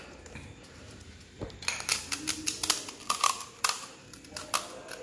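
Crisp fried pani puri shells cracking as fingertips punch holes in their tops, with light clatter of the shells being handled. A quick, irregular run of small sharp cracks and clicks begins about one and a half seconds in.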